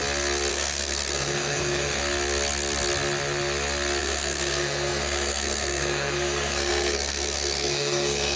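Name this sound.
air compressor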